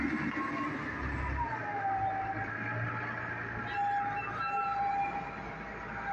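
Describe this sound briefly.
A siren wailing slowly up and down.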